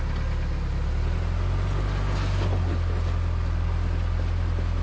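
Toyota pickup's engine running steadily at low revs while crawling, as its 42-inch Irok tire climbs onto a boulder.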